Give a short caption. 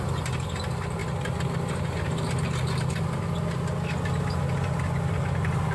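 M18 Hellcat tank destroyer's Continental R-975 nine-cylinder radial engine running loud and steady as the vehicle drives past on its tracks, with a dense clatter over the low engine rumble.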